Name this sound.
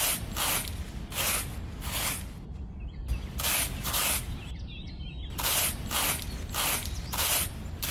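hoe scraping sand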